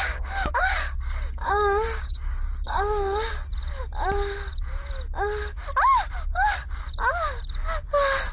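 A person's voice making short, pitched moaning sounds, each rising and then falling, repeated about once a second without words.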